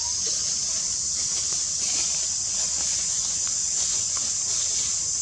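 Steady high-pitched insect chorus, a continuous shrill drone, with a few faint ticks.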